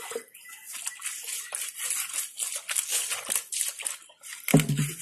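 Knife cutting and scraping raw pangasius on a wooden chopping block, a quick run of short crisp scrapes and ticks. A man's voice cuts in briefly near the end.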